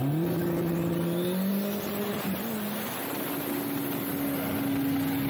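Chevrolet Chevette drag car's engine at full throttle on a drag-strip pass. Its pitch climbs early on, holds, then steps higher about two and a half seconds in and holds again.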